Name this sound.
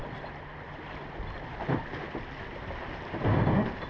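waves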